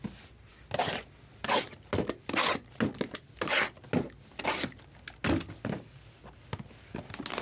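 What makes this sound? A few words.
card pack wrapper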